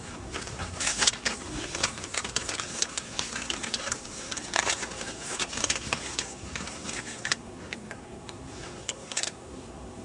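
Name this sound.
paper rustling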